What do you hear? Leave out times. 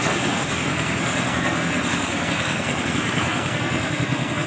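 Concrete mixer machine running steadily at work, its engine and turning drum making a continuous loud mechanical noise. One sharp knock stands out late on.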